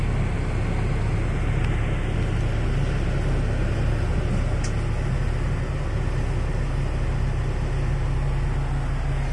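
Land Rover Series III's 2.25-litre engine idling steadily, heard from inside the cab, under the even rush of the newly fitted air conditioner blowing through its under-dash vents.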